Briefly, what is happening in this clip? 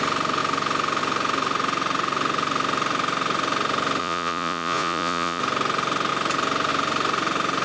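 Engine of a mini crawler air-blast power sprayer running steadily, with a steady high whine over it.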